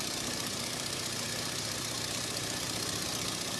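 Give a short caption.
Turboprop airliner's engine and propeller droning steadily, heard from inside the passenger cabin, with a low hum running under a wide, even rush of noise.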